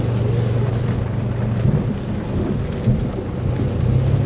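Ford Mustang's engine running at a steady low drone under the hiss of rain and wet-road noise, with one sharp click just after the start.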